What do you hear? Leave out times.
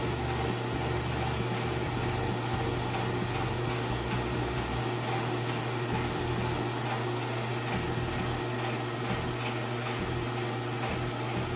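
Small electric screw oil press running steadily while pressing cacao nibs, separating the cacao butter from the cacao powder: a continuous motor hum with a low drone that does not change.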